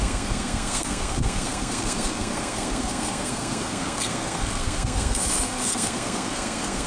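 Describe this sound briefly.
Noodler's Ahab flex-nib fountain pen scratching lightly across notebook paper as cursive letters are written, with a few sharper nib scratches and occasional low bumps.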